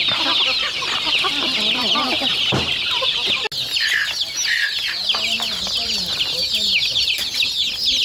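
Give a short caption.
A flock of native country chickens: many young birds peeping continuously in short high chirps.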